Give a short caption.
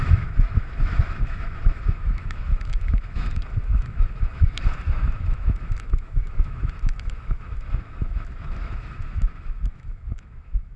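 Action camera on a running dog's harness jolting and rattling in its housing: a fast, uneven run of thumps with each stride.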